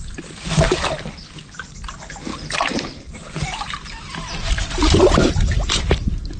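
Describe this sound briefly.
Shallow water sloshing and splashing in irregular bursts as a floating block is pushed and moved through it.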